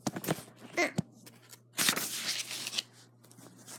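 Paper handling on a paperback book: a few light taps and rustles, then about a second of louder rustling as the page is moved and turned.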